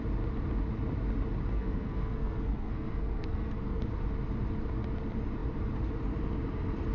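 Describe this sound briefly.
Cabin noise of an Airbus A220-300 on the ground, its Pratt & Whitney PW1500G geared turbofans at low taxi power: a steady low rumble with a few steady hums.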